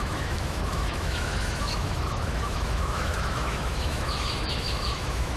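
Crows cawing now and then over a steady low rumble of outdoor background.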